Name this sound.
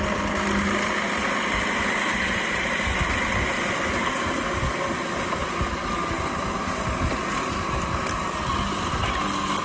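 bulldozer engine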